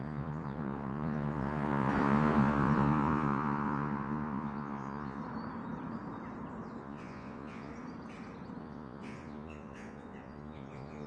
The Poplars High Street Elmfield Road
Under the eaves
the tit goes into its nest
traffic’s passing press
Electric gates and entry systems
from behind a wall
the smell of death
A runner
irritated at the van
parked across the pavement
18 March 2021, 09:24